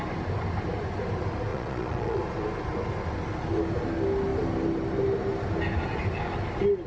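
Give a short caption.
Steady low rumble of a car moving slowly, heard from inside the cabin, with faint, indistinct voices and effects in the background.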